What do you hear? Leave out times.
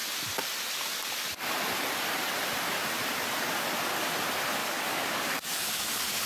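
Steady rush of flowing creek water.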